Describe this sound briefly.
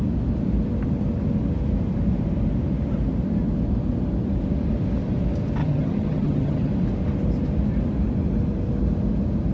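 Steady cabin roar inside an Airbus A320neo on approach to land: its Pratt & Whitney PW1100G geared turbofan engines and the rush of air, with a faint steady tone running through it.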